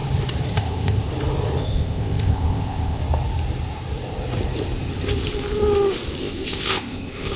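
Woodland ambience: a steady high-pitched drone of insects such as crickets over a low rumble, with a few short, faint chirps about four and a half to five and a half seconds in.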